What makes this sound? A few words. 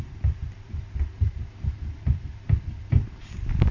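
3D printer bed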